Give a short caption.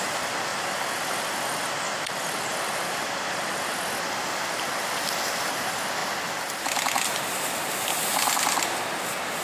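Airsoft electric guns (AEGs) firing.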